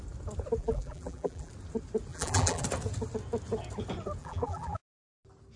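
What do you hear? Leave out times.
A flock of chickens clucking softly while feeding: many short, quick clucks, mixed with two louder bursts of rustling noise.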